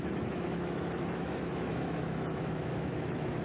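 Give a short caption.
2012 Yamaha Jupiter Z 115cc underbone motorcycle's single-cylinder four-stroke engine running while being ridden, its pitch rising and falling gently with the throttle, with road and wind noise.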